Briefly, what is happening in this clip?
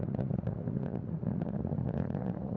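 Falcon 9 first-stage booster landing.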